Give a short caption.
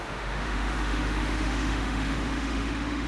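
Semi-trucks and cars passing by one after another, diesel engines and tyre noise swelling and fading with each pass.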